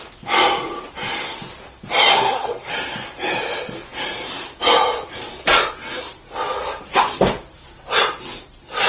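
A man breathing hard and heavily between burpees, a loud breath about every second, winded from the exercise. A few sharp thuds of hands and feet hitting the floor come in the second half as he drops down into the burpee.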